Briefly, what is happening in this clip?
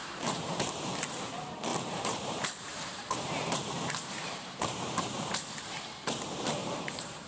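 Tinikling poles knocked against a wooden gym floor and clapped together by several groups at once, making a fast, dense, overlapping run of sharp knocks.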